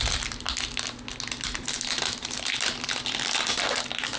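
Plastic wrapper of a trading card pack crinkling irregularly as it is handled and torn open by hand.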